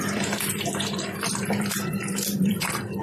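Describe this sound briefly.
Spatula stirring chicken pieces through yogurt and spices in a nonstick kadai: soft wet stirring sounds with scattered light clicks and scrapes of the spatula against the pan, over a faint steady hum.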